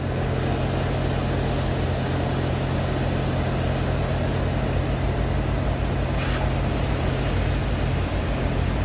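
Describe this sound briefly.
Diesel freight locomotives working steadily as a train pulls out: a continuous low engine drone.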